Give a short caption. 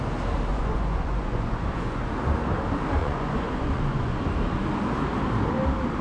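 Street traffic noise: road vehicles running along a city street, a steady rumble without a break.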